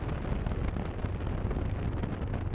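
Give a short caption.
Honda Africa Twin CRF1000's parallel-twin engine under way on track, its note rising in pitch under acceleration a few times in the first two-thirds.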